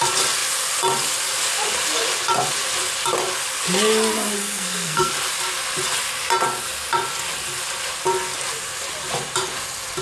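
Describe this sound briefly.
A metal spoon stirring and scraping omena fried with onions and tomatoes in an aluminium pot.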